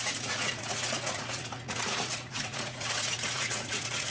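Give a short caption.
Aluminum foil being folded and crumpled by hand, a dense continuous crinkling with a few short pauses, over a steady low hum.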